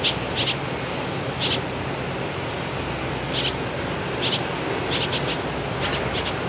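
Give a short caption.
Outdoor ambience.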